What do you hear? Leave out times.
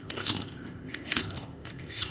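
A dachshund biting and crunching a crisp piece of food held in a hand.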